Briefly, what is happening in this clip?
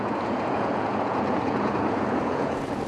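Highway traffic noise, with cars and trucks passing. The sound changes abruptly several times.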